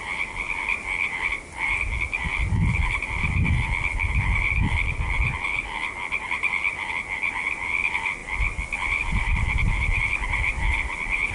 Sound effects > Animals
A bunch of frogs croaking in a pond on a windy afternoon day. Recorded with a Pixel 4A phone.
croak, croaking, frog, frogs, pond